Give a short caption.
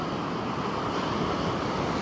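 Steady wash of surf with wind noise on the phone's microphone.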